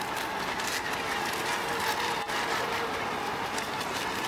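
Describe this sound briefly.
Model racing boats running fast on the water, with a steady motor whine over the rush of spray.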